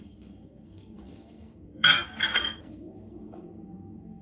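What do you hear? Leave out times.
Sharp clinks and knocks of a ceramic teacup, its saucer and a small tea strainer being handled.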